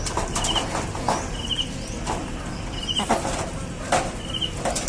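Hens pecking at pieces of mango on a wire-mesh cage floor, their beaks making scattered sharp taps. A short high trilling chirp recurs every second or two.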